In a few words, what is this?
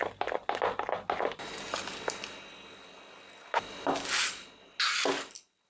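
spoon stirring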